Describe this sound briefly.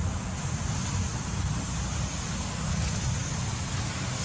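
Steady rushing noise with a heavy low rumble, like wind buffeting the microphone, with no distinct events.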